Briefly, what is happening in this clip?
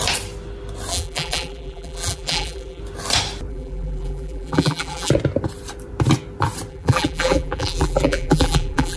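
A spoon knocking and scraping against a plastic mixing bowl as ricotta is scooped into it.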